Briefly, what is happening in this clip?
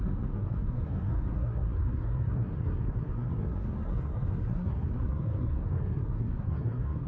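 Steady highway road noise inside a Chevrolet Malibu 1.35T's cabin at around 95 to 110 km/h: low tyre and engine rumble.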